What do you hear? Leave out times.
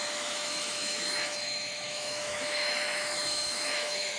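HiHHY H-611 stick vacuum running without a break, a steady motor whine over a rushing airflow hiss, as its nozzle is worked over a fabric couch cushion sucking up white powder. The sound swells and dips a little as the nozzle moves across and presses into the fabric.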